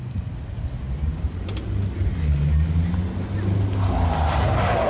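A car's engine rising and falling in pitch as it accelerates and eases off, then growing tyre hiss on wet tarmac as a car drives past close by near the end.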